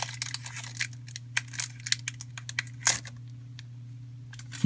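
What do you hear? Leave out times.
Foil Pokémon booster pack being torn open and crinkled, in scattered bursts of rustling and tearing.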